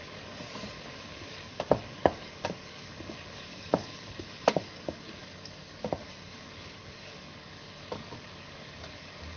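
Diced onions sizzling in oil in a stainless steel pan, with a wooden spoon stirring them and knocking against the pan several times between about one and a half and five and a half seconds in.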